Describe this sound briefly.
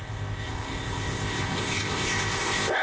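A diesel-hauled freight train sounding its multi-note air horn as it approaches.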